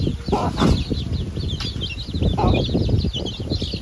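Young chicks peeping in a rapid, continuous stream of short high chirps, while a hen clucks low three times.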